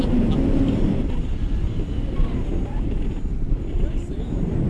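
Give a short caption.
Wind rushing over an action camera's microphone during a tandem paraglider flight: a steady low rumble.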